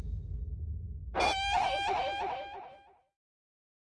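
Low rumbling drone, joined about one and a half seconds in by a high, wavering pitched tone with a rapid wobble. Both fade out about three seconds in.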